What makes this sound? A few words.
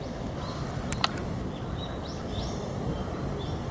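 ambient noise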